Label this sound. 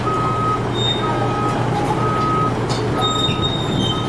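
reversing alarm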